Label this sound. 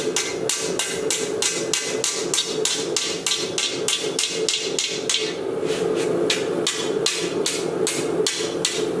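hammer on anvil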